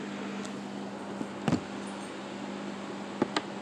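Steady hum of a fan-like machine running in the background, broken by a few sharp knocks and clicks from handling, one about halfway in and two quick ones near the end.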